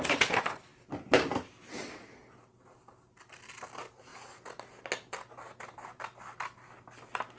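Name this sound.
scissors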